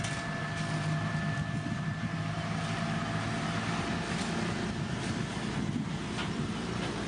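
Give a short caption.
Heavy road-construction machinery engines running steadily.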